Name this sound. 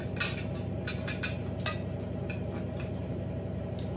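cutlery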